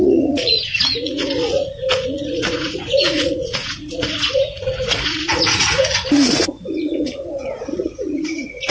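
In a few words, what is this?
pigeon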